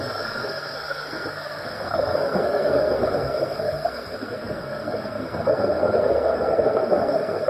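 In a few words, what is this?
scuba regulator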